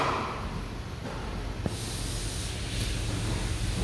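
Rustling hiss of handheld camera handling at the start, then a steady low hum with a single sharp click about two seconds in.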